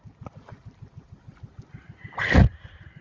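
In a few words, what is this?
boat engine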